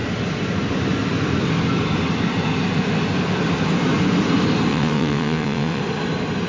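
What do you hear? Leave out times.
PKP Intercity passenger coaches rolling past on the rails.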